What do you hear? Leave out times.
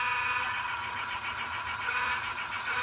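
Sound-equipped model diesel locomotive's multi-chime horn blowing the grade-crossing signal: long, long, short, long. A fast even pulsing runs underneath, heard in the gaps between blasts.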